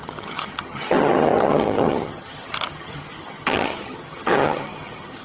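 Handling noise from a hand-held camera: a longer rustling bump about a second in, then two sharp knocks about three and a half and four and a half seconds in, each fading quickly.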